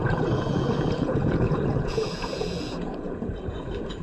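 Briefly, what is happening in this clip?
Underwater sound of a scuba diver's regulator: bubbles gurgling from an exhaled breath.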